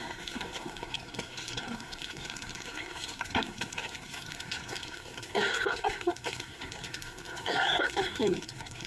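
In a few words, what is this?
wood fire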